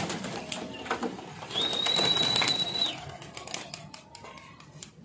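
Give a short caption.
A flock of domestic flying pigeons cooing, with scattered sharp clicks and clatter as they are flushed off the loft roof.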